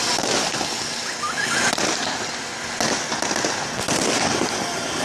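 Fireworks display: aerial shells bursting overhead in a string of sharp bangs, about eight in all, coming closer together after the middle.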